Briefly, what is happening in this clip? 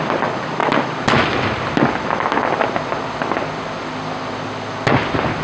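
Aerial fireworks display with many sharp bangs from bursting shells.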